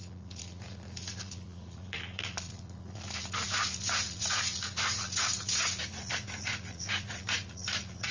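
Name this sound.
pepper mill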